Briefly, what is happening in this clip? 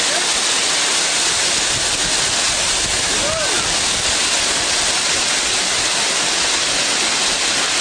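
Waterfall pouring over granite rock: a steady, unbroken rush of falling water.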